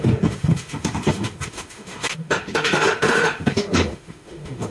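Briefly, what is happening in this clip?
Clicks, knocks and rattles of metal drawer slide runners being handled and fitted against a chest's side panels.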